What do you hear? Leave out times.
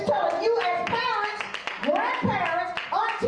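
Loud, excited voices in a church congregation with hand clapping.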